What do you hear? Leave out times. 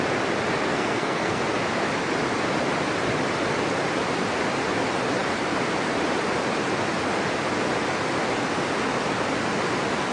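Whitewater river rapids rushing, a steady, unbroken noise of water.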